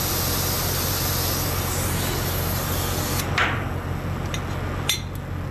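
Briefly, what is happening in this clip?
Hammer blows on a steel pipe used as a drift, driving a bearing down onto an electric fan motor's shaft.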